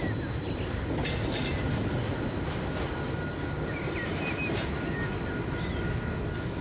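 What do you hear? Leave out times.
Freight train wagons rolling past, their wheels clicking steadily over the rail joints, with a few faint thin squeals.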